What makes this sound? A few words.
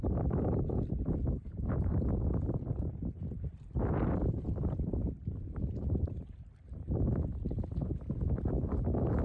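wind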